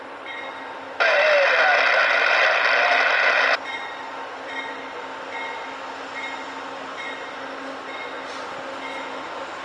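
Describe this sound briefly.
Amtrak P42DC diesel locomotive sounding its horn as it approaches.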